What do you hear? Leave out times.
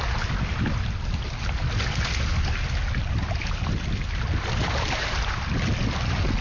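Heavy wind buffeting the microphone, with water splashing as a hooked striped bass thrashes at the surface by the rocky bank.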